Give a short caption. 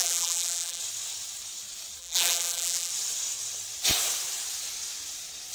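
Hot oil tempering with fried sundakkai vathal (dried turkey berries) poured into simmering tamarind gravy, sizzling loudly.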